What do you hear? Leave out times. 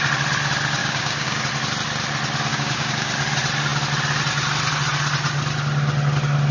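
Polaris 700-based two-stroke twin snowmobile engine, bored out with 800 cylinders, running through CPI aftermarket expansion-chamber pipes. It holds a steady note for long stretches and is blipped with quick throttle revs several times, each rev rising and falling in pitch.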